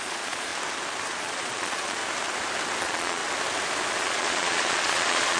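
Heavy rain pouring down, an even hiss that slowly grows louder over the seconds.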